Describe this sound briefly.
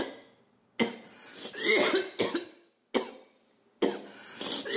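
A man coughing hard and repeatedly after a hit of cannabis and shatter from a glass pipe.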